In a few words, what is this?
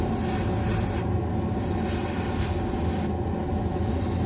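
airbrush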